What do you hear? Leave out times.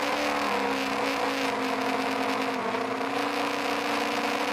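FPV quadcopter's brushless motors and propellers running with a steady whine, heard through the drone's onboard camera. The pitch dips and rises slightly as the throttle changes.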